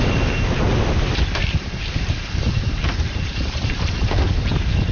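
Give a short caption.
Wind buffeting the microphone of an onboard camera on a foiling A-Class catamaran at speed, a steady heavy rumble, with the hiss and splashes of spray and water rushing past the hull and foils.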